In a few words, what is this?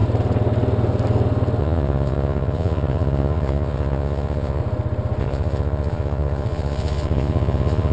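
ATV engine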